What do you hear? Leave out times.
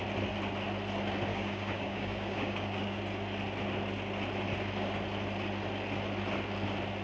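Electric pump running with a steady low hum over a constant rush of moving water.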